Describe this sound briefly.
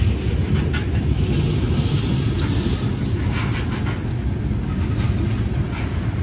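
Freight train of ethanol tank cars rolling past: a steady rumble with the wheels clicking over the rail joints.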